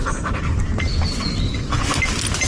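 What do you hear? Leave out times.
A young hunting dog panting.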